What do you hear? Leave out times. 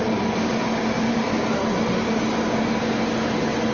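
KBA Rapida four-colour B2 sheetfed offset press running while printing: a loud, steady mechanical din with a constant hum running through it.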